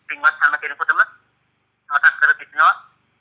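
Speech: a man talking over a telephone line in short phrases with brief pauses.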